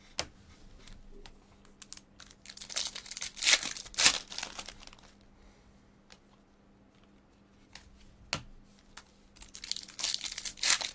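Foil Topps card-pack wrapper being torn and crinkled in the hands, in two rustling spells, about three seconds in and again near the end, with a few sharp clicks between them.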